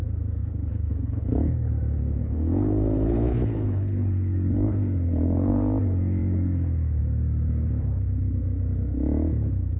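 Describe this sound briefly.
Off-road vehicle engine running with a steady low drone, revved in short bursts several times.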